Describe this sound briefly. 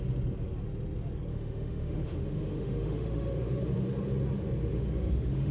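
Cabin sound of a 2009 Nova Bus city bus under way: the engine and drivetrain run with a steady low hum, mixed with road noise from the tyres.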